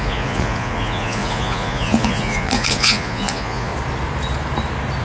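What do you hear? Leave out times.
Plastic bottle enrichment feeder being handled and shaken by a gibbon: a few sharp knocks and clatters.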